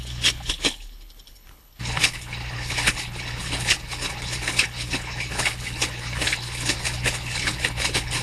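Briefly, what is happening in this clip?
Direct-drive washing machine tumbling a load, heard from inside the drum: a steady motor hum under rapid clattering knocks as the GoPro rolls with the wet laundry against the stainless drum and its lifters.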